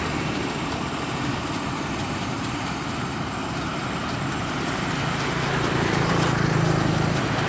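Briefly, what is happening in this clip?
Rice combine harvester working a paddy: a steady engine and machinery drone that swells louder several times.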